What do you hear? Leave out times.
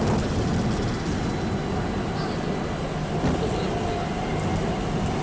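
Seoul Metro 4000-series electric train with Mitsubishi GTO VVVF traction, running: steady heavy rumble of wheels on rail and running gear.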